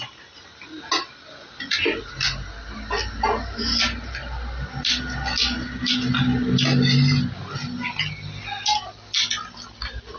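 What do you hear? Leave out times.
Eating sounds: scattered short clicks and smacks of chewing, with a spoon clinking against a metal plate.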